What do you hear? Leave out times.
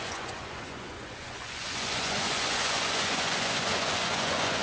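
Sea waves surging in and washing up the shore.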